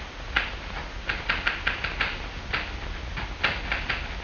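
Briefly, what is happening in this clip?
Manual desk typewriter being typed on.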